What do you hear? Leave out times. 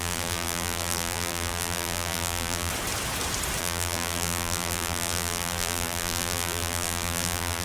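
Steady rain falling, a constant hiss with a fine patter of individual drops.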